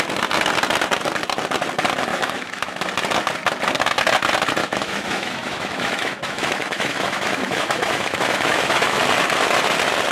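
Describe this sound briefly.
Firecrackers going off without a break in a dense, rapid crackle.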